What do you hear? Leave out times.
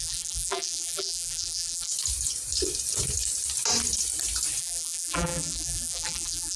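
Hot oil sizzling and crackling in a wok as dried yellowstripe scad shallow-fries, with many small pops and the occasional click of chopsticks against the pan.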